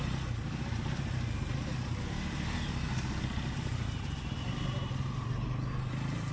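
A Bajaj Pulsar N160's single-cylinder engine running steadily at low revs, a constant low rumble as the motorcycle idles and rolls off slowly.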